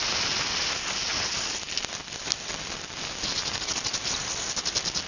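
Mountain bike riding over a rough, gritty road, picked up by a camera mounted on the handlebars: a steady hiss of tyre and ride noise with a dense run of rattling clicks through the middle.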